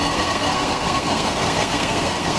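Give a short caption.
Steady running noise of industrial machinery, a dense rumble with a constant hum and a held whine on top, unchanging throughout.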